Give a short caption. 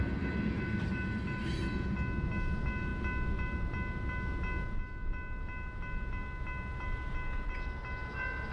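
Railroad tank cars rolling past over a grade crossing, with the wheels rumbling and clattering, while the crossing's warning bell rings steadily.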